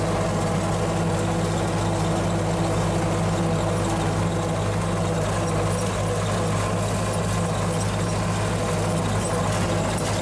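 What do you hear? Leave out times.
MTZ-50 tractor's four-cylinder diesel engine running steadily while the tractor drives along, heard from inside the cab.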